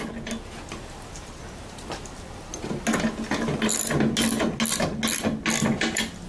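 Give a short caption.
Ratchet wrench tightening a nut on a sawmill track-wheel bracket: one sharp click, a pause.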